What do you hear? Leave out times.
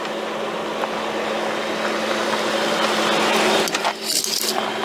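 Jeep Wrangler Rubicon's 3.6-litre V6 engine running at low speed as the Jeep crawls toward the camera, getting steadily louder.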